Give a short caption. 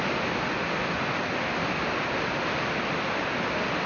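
Heavy rain falling steadily, an even, unbroken hiss of rain with water running off a roof's eaves.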